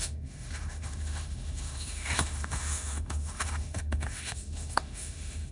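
Cardstock scratch-off lottery ticket being handled and smoothed flat on a paper pad by hand: soft rustling and scraping of card against paper, with a few sharp clicks, the sharpest about four and a half seconds in.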